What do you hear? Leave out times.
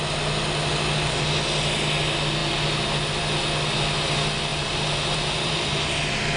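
Handheld gas torch burning steadily as it heats the copper-to-brass joint of a ball valve for sweat soldering, with a steady low hum underneath.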